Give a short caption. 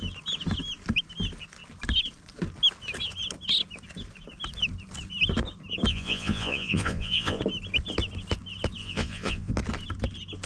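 A group of baby chicks peeping continuously with many short, high chirps, mixed with frequent sharp taps and clicks and a faint steady low hum underneath.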